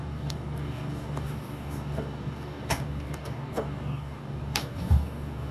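Claw hammer chopping and prying into a pine board to dig out embedded metal: several sharp knocks, the heaviest a dull thump about five seconds in, over a steady low hum.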